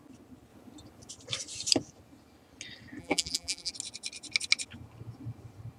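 Utility knife blade scraping the glass of a multimeter's LCD panel. A rasp comes about one and a half seconds in, then a quick run of short scratchy strokes, with small clicks as the glass is handled.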